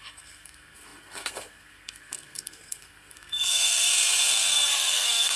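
Small electric drill-driver running for about two seconds, driving a screw into a mains plug: a steady motor whine that dips slightly in pitch at first, then holds and cuts off. Light handling clicks on the plug before it.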